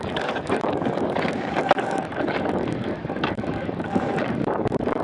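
Wind buffeting the microphone of an action camera mounted on an A-class catamaran, over water rushing along the hull, with a few brief clicks.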